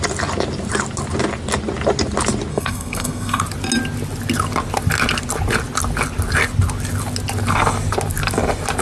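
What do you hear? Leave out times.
A person biting and chewing wet chalk close to the microphone: irregular crunches and small clicks throughout.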